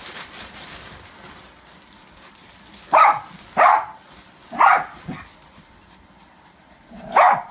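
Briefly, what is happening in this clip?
Small dogs yapping: seven short, sharp barks in three quick bunches of three, two and two. Between them, faint rustling and crinkling of the fabric play tunnel as the dogs scramble around it.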